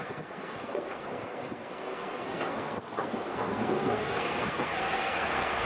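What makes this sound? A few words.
construction machinery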